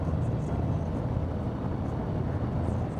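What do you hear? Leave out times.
Harley-Davidson V-twin motorcycles cruising at highway speed: a steady low engine drone under constant wind and road noise at the bike-mounted microphone.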